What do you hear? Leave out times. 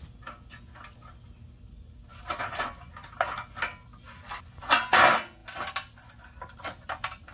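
Tin snips cutting a small patch out of scrap sheet steel: an irregular run of sharp snips and metallic clinks.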